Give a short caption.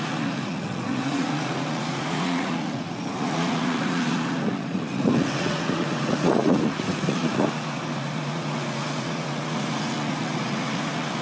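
1994 GMC Topkick's 7.0-litre fuel-injected gas V8 running while it drives the aerial lift boom's hydraulics, its pitch dipping and recovering again and again.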